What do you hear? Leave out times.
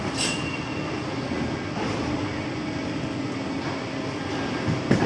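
Airport baggage-handling conveyor belt running steadily, a continuous mechanical rumble, with a few sharp knocks as suitcases pass through the rubber flap curtain.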